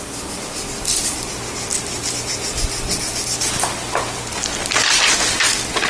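Gloved hands rubbing dry seasoning into raw wild boar rib roasts on paper: a few short scrubbing strokes in the last couple of seconds, after faint room hum.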